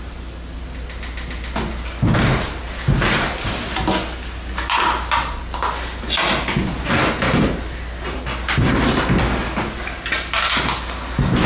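Scattered light knocks, bumps and rustles of a person moving about and handling things, starting about two seconds in, over a faint steady hum.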